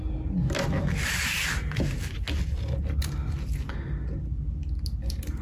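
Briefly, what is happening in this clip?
Paper border of a diamond painting canvas being trimmed, likely with scissors.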